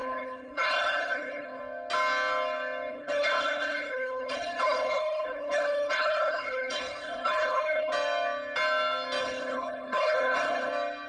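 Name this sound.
church bell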